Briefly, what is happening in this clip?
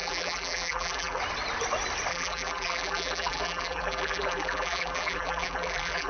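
A brook running steadily, an even rush of water.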